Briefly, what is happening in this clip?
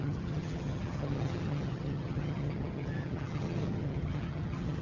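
Double-stack container freight train rolling past: a steady low rumble of the loaded well cars going by.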